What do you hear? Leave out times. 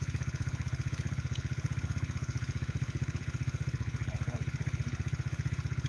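Tao Tao T-Force 110cc quad's small single-cylinder four-stroke engine idling with an even, rapid beat, running now that the stripped-down ignition wiring gives it spark.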